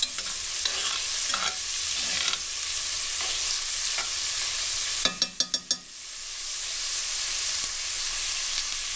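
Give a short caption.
Diced onions sizzling in oil in a cast-iron Dutch oven.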